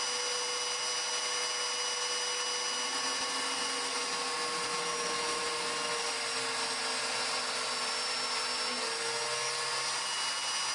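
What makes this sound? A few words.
milling machine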